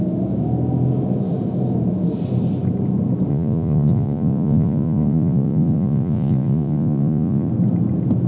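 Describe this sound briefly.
Car being driven: a steady low drone of engine and tyres, with two short knocks.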